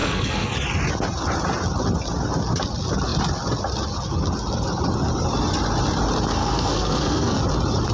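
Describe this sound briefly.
A vehicle driving on a wet road in heavy rain, heard from inside the cab: a steady low rumble of engine and road noise with a fast patter of rain on the windscreen.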